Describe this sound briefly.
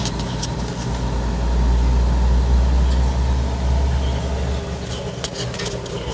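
Steady electrical hum and buzz from a homemade laser projector rig running, its galvanometer scanners and power supply.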